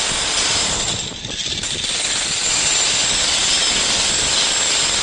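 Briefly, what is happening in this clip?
Ryu (Tekiro) RDH 50 electric demolition hammer chiseling into a concrete floor slab, hammering continuously.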